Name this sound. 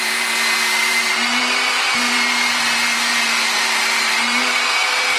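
belt sander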